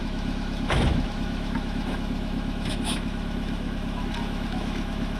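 Off-road rally 4x4's engine idling steadily, with a single door slam about half a second in.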